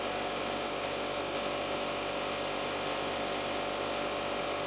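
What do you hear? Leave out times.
Blown film extrusion line running: a steady machine hum and whine of motors and blowers with several steady tones.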